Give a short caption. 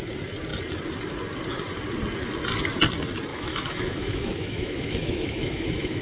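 Bicycle rolling along cracked asphalt: a steady low rumble of tyres and wind, broken by scattered sharp clicks.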